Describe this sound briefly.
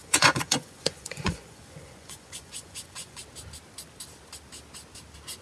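Ohuhu alcohol marker working on white card stock: a run of faint, quick, scratchy nib strokes as the ink is laid down.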